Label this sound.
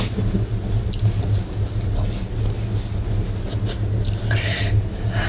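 whisper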